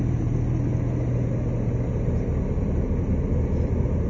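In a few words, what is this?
car engine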